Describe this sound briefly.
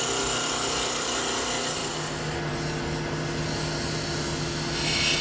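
Wood lathe running with a steady motor hum while a turning tool cuts into a spinning exotic-wood spindle blank, the scraping of the cut rising and falling with each pass.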